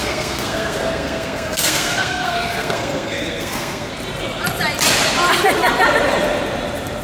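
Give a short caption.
Badminton rackets striking a shuttlecock in a rally.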